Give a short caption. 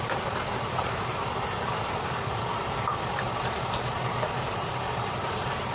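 A spatula scraping and tapping against a cast-iron pan as a wet mixture of ground pork, tomato and potato is stirred, over a steady low hum. The scrapes come scattered.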